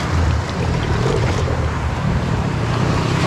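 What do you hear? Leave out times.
Small boat's outboard motor running steadily, mixed with waves washing and wind buffeting the microphone.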